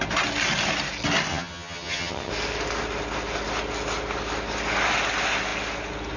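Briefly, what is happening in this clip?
Wet, gravelly concrete being dumped from a wheelbarrow and worked by hand: shovels and rakes scraping and crunching through the mix, with many short scrapes and knocks over a steady low hum.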